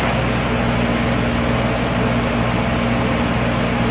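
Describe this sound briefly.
Schindler 330A hydraulic elevator riding up, heard inside the cab: a steady hum from the running drive.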